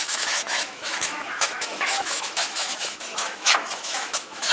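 Felt-tip marker writing on a pad of lined paper: a quick run of short scratchy strokes with brief pauses between them.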